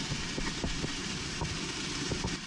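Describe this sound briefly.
Diced chicken and onion sizzling in a cast-iron skillet, a steady frying hiss with scattered sharp taps and knocks of utensils.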